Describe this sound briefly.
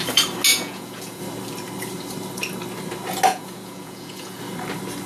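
A few short, sharp clinks and clicks of tableware and cutlery on a dinner table.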